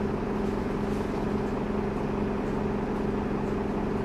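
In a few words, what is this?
bus engine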